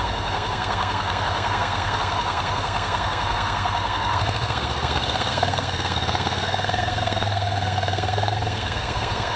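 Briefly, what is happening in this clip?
Steady driving noise inside a car: the engine running and tyres on a wet road, with the engine note shifting up and down now and then.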